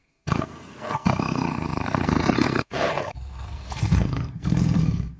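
Tiger roaring in several loud bouts, starting about half a second in and breaking off abruptly between them.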